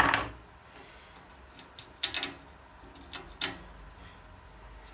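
Clanks and clicks from a crosscut saw blade being handled and clamped in a saw vise: one knock with a short ring-out at the start, then a quick cluster of sharp metallic clicks about two seconds later and two more knocks near three and a half seconds in.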